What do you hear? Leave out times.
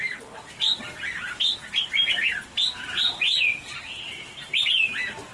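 A flock of red-whiskered bulbuls calling constantly.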